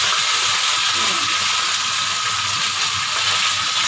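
Chopped onions and green chillies frying in hot oil in a kadai, a steady sizzle.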